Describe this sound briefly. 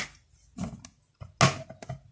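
A pen being handled over paper on a clipboard.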